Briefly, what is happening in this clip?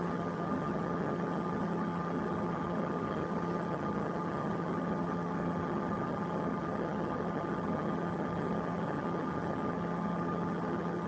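A steady machine-like hum over constant hiss, with a few fixed tones and no change in level.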